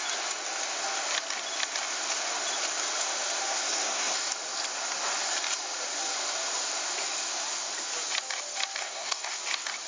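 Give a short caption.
A set-piece firework, a row of fountains strung along a wire, burning with a steady rushing hiss, with scattered crackles and pops through it.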